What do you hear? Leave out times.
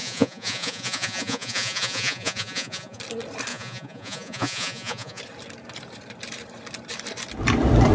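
Brown paper wrapping rustling, crinkling and tearing as small coin packages are unwrapped by hand, faint, with scattered small clicks.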